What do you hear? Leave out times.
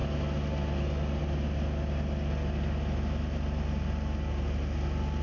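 Heavy road-paving machinery (a road roller and an asphalt paver laying fresh hot asphalt) running with a loud, steady, low diesel engine drone.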